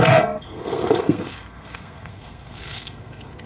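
Aluminium lid set on a large aluminium cooking pot: a sharp metal clang that rings on for about a second, followed by faint, soft handling noises.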